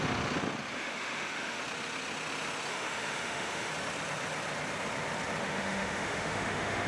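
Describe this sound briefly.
Engines of the vehicles in a helicopter tow convoy, a truck and tow tractors, running past at walking pace.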